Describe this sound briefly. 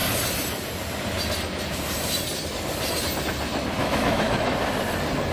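Cars of a Norfolk Southern mixed freight train (boxcars, covered hoppers and tank cars) rolling past at close range: a steady, loud rumble of steel wheels on rail with repeated clacks as the wheels cross rail joints.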